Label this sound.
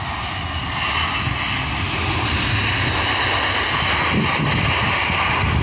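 jet airliner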